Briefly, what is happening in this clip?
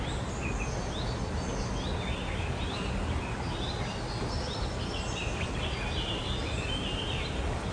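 Birds calling over a steady low outdoor background noise: short high chirps scattered throughout.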